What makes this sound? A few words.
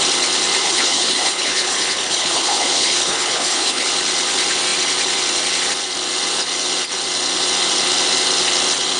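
spray gun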